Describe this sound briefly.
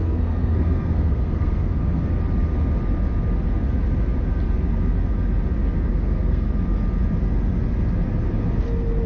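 Cabin noise inside a jet airliner taking off.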